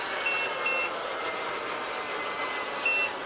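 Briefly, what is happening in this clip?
Whine of the Freewing A-10 model jet's twin electric ducted fans, easing slightly lower in pitch and fading as the plane flies away and climbs.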